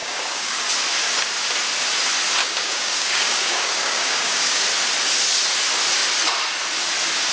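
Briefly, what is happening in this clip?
Steady, even din of sawmill machinery: a dense hiss with no distinct saw cuts or knocks, heard through a degraded VHS camcorder recording.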